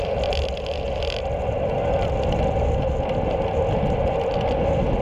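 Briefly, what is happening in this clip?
Steady wind rush and road rumble from a road bike riding on asphalt, heard through a handlebar-mounted camera's microphone.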